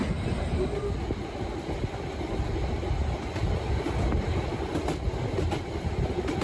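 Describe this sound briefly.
Steam-hauled narrow-gauge passenger train heard from aboard one of its coaches: the steady rumble and clatter of the wheels running on the track, with scattered sharp clicks.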